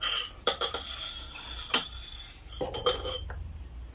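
Damper cartridge being slid out of an upside-down motorcycle fork tube: metal scraping and several sharp metallic clinks as the parts knock together.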